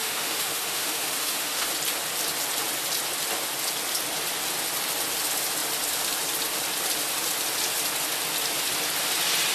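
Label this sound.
hailstorm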